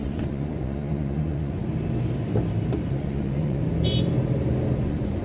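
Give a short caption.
Slow, dense road traffic: a steady low rumble of car engines.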